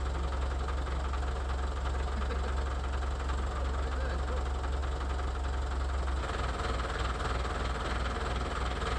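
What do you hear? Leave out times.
Engine of a yellow telehandler running steadily as it holds and lifts a tank's radial engine on chains.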